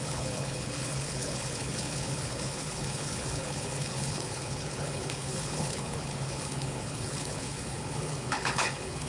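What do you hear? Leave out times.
A steady low hum.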